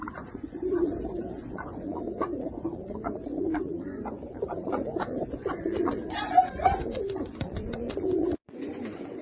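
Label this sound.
pigeon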